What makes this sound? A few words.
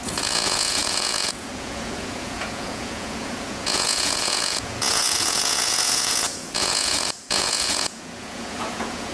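welder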